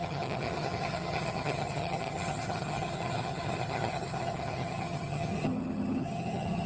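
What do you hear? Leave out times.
Buick 455 cubic-inch V8 in a 1987 Regal running on the road.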